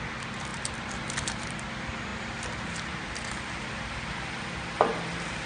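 A biscuit packaging machine running with a steady hum, while the clear plastic wrappers of sealed biscuit packets crinkle as they are handled. A single sharp knock comes about five seconds in.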